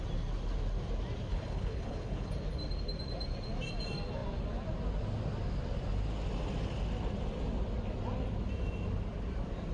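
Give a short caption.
Busy street traffic, with engines running and a few brief horn toots, under the steady chatter of a large crowd.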